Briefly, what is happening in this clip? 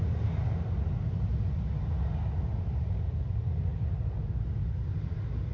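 Qantas Airbus A330-300's twin jet engines spooling up for takeoff.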